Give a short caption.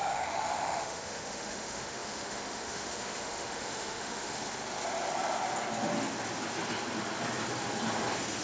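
Diesel engines of a heavy wheel loader and a dump truck running while the loader works a bucket of peat briquettes.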